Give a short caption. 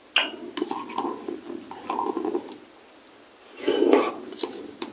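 A person eating noodles with the mouth close to the microphone.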